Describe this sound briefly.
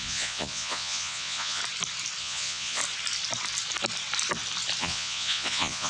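Outdoor forest background.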